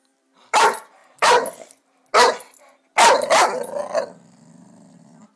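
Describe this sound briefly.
Boxer puppy barking loudly and excitedly.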